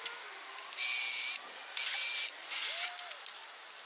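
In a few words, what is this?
cordless drill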